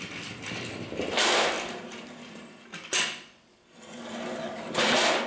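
Small steel-framed rail trolley rolling on angle-iron rails onto a steel turntable plate, a metallic rolling rattle in two swells with a single sharp knock between them.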